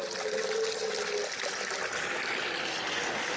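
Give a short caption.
Milky ice-cream mixture poured in one long stream from a large aluminium pot into a metal bowl, splashing steadily.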